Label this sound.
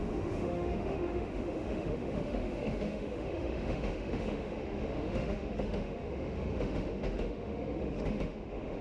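freight train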